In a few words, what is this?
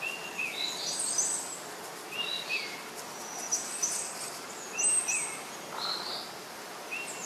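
bird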